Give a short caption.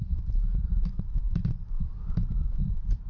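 Camera and microphone handling noise as the camera is lifted and swung round: a low rumble with dull thumps and scattered clicks.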